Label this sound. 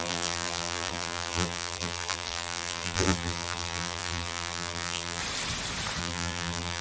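rain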